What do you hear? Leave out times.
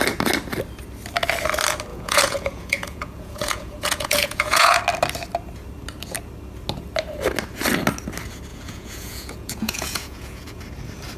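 Plastic supplement bottles being handled and opened: caps clicking and scraping, and hard capsules tipped out into a hand. The sounds come in several short clusters of clicks and rustles.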